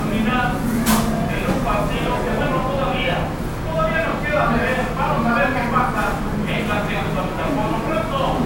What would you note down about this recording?
Burger shop where they also sell nachos, hot dogs, milkshakes, and stuff like that. You can hear them preparing milkshakes, customers chatting at a nearby table, the cutting of plastic bags to pack the food to go, and the televisions on. I made this recording on june 11th, 2022, at 9:58 p.m. I used a Tascam DR-05X with its built-in microphones. Original Recording: Type: Stereo, Negocio de hamburguesas donde también venden nachos, perros calientes, malteadas y cosas de esas. Se alcanza a escuchar que están preparando malteadas, clientes platicando en una mesa cercana, el corte de bolsas de plástico para empacar la comida para llevar y las televisiones prendidas. Esta grabación la hice el 11 de junio 2022 a las 21:58 horas. Usé un Tascam DR-05X con sus micrófonos incorporados.